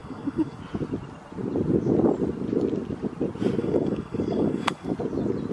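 Wind buffeting the microphone in uneven gusts, with one sharp click of a golf club striking a ball about four and a half seconds in.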